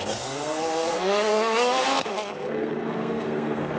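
Rally car engine accelerating hard, its note climbing steadily for about two seconds before cutting off suddenly, followed by an engine running at a lower, steadier pitch.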